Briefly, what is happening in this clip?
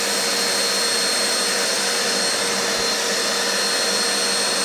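A carpet extractor's suction motor runs steadily while its handheld upholstery nozzle is drawn over car carpet.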